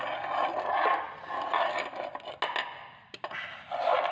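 A metal spanner scraping and clinking against the steel suspension parts as a bolt is worked on. It is a rough scraping with a few sharp clicks past the middle and a stronger scrape near the end.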